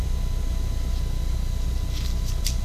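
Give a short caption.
Steady low hum of room background noise, like a fan or air conditioner running.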